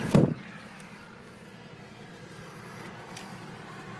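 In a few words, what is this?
vehicle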